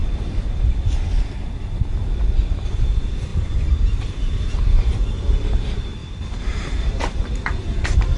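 Low, uneven rumbling outdoor background noise with a faint steady high-pitched whine, and a few sharp clicks near the end.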